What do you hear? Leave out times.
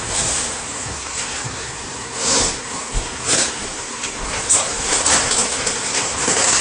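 Ground beef and spinach frying in a skillet.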